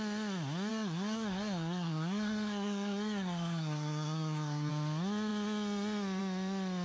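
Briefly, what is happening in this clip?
Gas chainsaw engine running hard.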